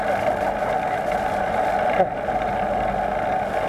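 Steady riding noise from a bicycle under way at night: a continuous buzzing whirr with wind and road noise.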